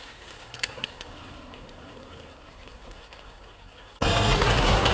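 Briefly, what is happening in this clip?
Rain and wet-road noise heard from inside a moving car.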